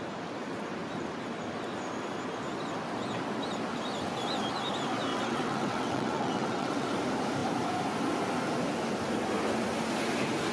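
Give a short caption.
Zurich Tram 2000 tram approaching and rolling past close by on street rails, a steady running rumble that grows louder as it draws alongside, mixed with street traffic including a heavy truck.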